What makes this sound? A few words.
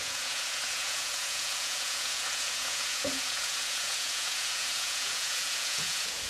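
stir-frying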